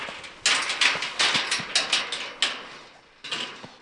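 Clanking and rattling of a steel wire-mesh hog cage trap as the trapped feral hog moves about inside and a metal rod is pushed in through the mesh: a run of irregular sharp knocks that thins out near the end.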